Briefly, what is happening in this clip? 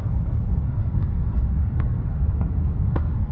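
Tennis balls struck by racquets and bouncing on a hard court.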